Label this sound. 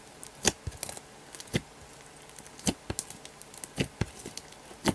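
slime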